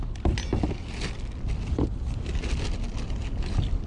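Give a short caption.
Plastic grocery bag rustling and crinkling as it is handled, with several short sharp knocks of gear being packed in the car trunk.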